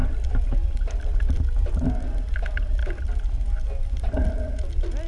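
Underwater sound as picked up by a camera in a waterproof housing: a steady low rumble of water with scattered clicks and knocks. Near the end, wavering tones that glide up and down come in.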